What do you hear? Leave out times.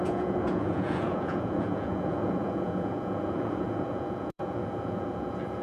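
Electric train heard from the driver's cab while running: steady wheel-on-rail rumble with the hum of the traction motors at a few steady pitches.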